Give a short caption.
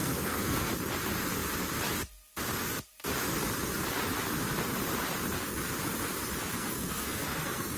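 A plasma cutter burning out rivets in a steel truck frame.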